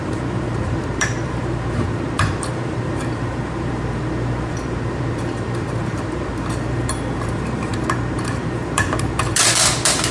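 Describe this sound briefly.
Metal parts clinking and knocking irregularly as a Jeep Grand Cherokee rear axle shaft and loose bearing pieces are handled on a workbench. About a dozen sharp clinks sound over a steady low hum.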